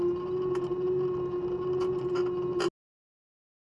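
Farm tractor engine running steadily with a constant drone while it pulls a seed drill. The sound cuts off suddenly about three-quarters of the way through, leaving silence.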